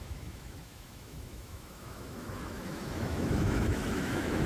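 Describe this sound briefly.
Small sea waves breaking and washing up over sand.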